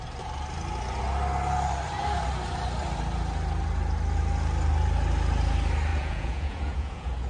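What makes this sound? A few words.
car engine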